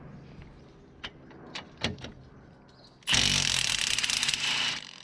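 Cordless impact wrench hammering on a suspension bolt for nearly two seconds, about three seconds in. Before it there are a few sharp metallic clicks over a low hum.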